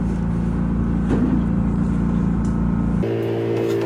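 Steady low machine hum, its tone changing abruptly about three seconds in, with a few faint ticks.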